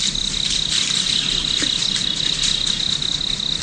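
Crickets chirring steadily at one high pitch, with faint ticks a few times a second.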